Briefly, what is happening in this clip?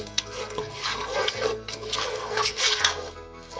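Grated onion frying in olive oil and a little water in a pot, sizzling and bubbling while a wooden spoon stirs it, with frequent sharp clicks and scrapes of the spoon against the pot.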